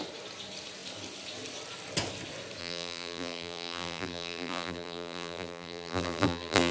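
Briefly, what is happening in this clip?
Kitchen clatter over a low steady hiss: dishes, pots and utensils knocking and scraping.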